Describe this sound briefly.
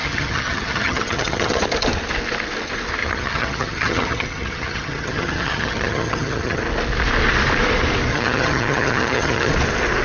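Electric mountain bike, a Giant Trance E+ 2, riding downhill on a dirt trail: a steady low rumble of riding noise with frequent sharp knocks and rattles over the bumps.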